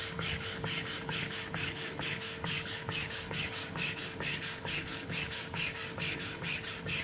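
Model walking beam steam engine running steadily, its exhaust puffing in an even rhythm of about four puffs a second over a steady faint tone.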